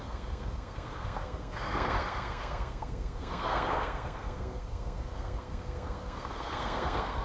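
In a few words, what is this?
waves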